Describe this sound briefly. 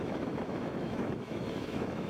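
1980 Puch Maxi moped's 49cc single-cylinder two-stroke engine running steadily under way, mixed with wind rush.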